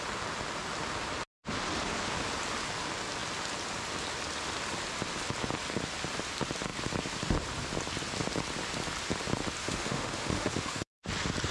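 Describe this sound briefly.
Heavy monsoon rain falling steadily on trees and a wet dirt road, an even hiss with scattered drop patter.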